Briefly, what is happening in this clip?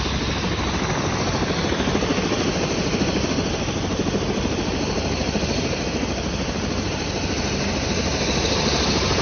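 Helicopter running on the ground.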